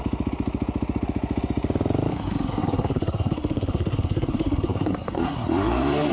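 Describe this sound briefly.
Yamaha WR250 dirt bike engine, heard onboard.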